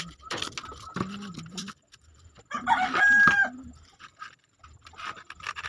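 A rooster crows once, about two and a half seconds in; it is the loudest sound. Around it are scattered crackles and clicks of sandpaper being handled.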